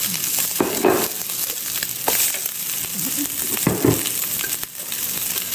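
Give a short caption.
Pork and vegetables sizzling in a nonstick wok as they are stir-fried, a steady hiss with a plastic spatula scraping and knocking against the pan now and then.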